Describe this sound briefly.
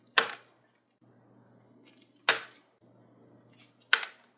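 Small brass lighter parts dropped one at a time into a shallow plastic dish of liquid, each landing with a sharp tap.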